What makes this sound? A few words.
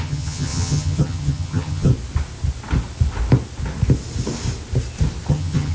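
handling noise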